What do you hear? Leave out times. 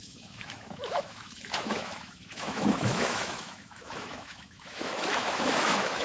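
Water splashing and sloshing as a mountain bike and its rider push through deep floodwater on a trail, swelling and fading in several surges.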